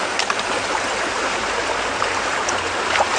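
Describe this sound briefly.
Shallow stream running over rocks.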